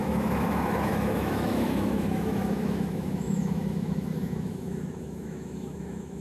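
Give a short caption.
Engine noise.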